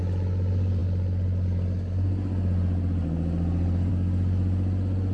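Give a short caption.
John Deere 8400's six-cylinder diesel on an open straight-pipe exhaust, running steadily under load while pulling a five-furrow plough.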